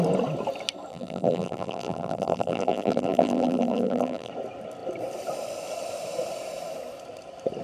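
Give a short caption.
Scuba regulator breathing heard through the camera's underwater housing.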